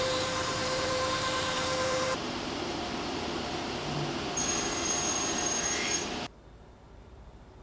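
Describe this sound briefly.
Sliding table saw running and crosscutting oak slats.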